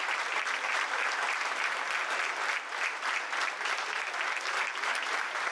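Applause from a crowd of people clapping, steady throughout.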